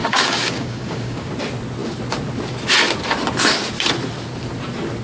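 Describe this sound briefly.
Pages of a stapled book of home-printed paper sheets being turned by hand.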